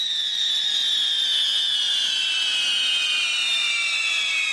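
Whistling firework wheels spinning on a fireworks castle: a loud, shrill, many-toned whistle that starts suddenly and slowly falls in pitch, over the hiss of spraying sparks.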